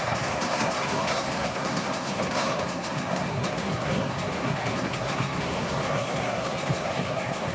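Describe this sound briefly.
John Deere 6110 tractor's diesel engine running steadily while the International Harvester 440 small square baler it tows works, baling straw.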